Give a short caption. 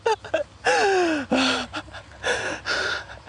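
A man gasping and panting for breath: a quick run of short voiced gasps.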